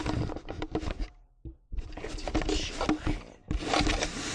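Handling noise from a handheld camera being moved close against clothing: rustling and rubbing with irregular clicks and knocks, coming in bursts, the loudest near the end.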